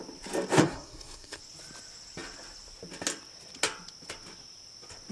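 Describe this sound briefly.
Steady high insect buzz, typical of crickets, with several sharp knocks and clunks as a pine log is levered on a sawmill bed with a steel cant hook.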